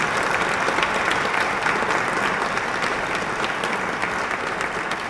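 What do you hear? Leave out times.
Large audience applauding.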